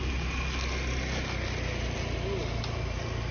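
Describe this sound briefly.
A steady low engine hum, like a motor idling nearby.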